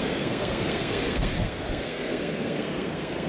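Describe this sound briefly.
Ocean surf breaking against the rocks at the foot of a sea cliff, a steady wash that swells and ebbs as each set of waves comes in, with three larger surges.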